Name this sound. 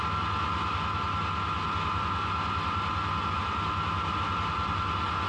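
lathe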